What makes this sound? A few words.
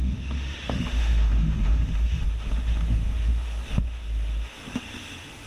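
jet ski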